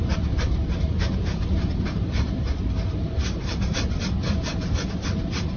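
Paintbrush dabbing and stroking on a stretched canvas: a run of short, irregular scratchy ticks that come thicker in the second half, over a low steady hum.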